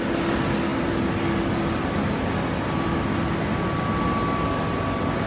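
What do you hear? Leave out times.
Full-automatic hydraulic horizontal hay baler running.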